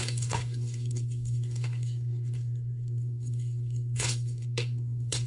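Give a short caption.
Hands rummaging through a plastic bag of jewelry.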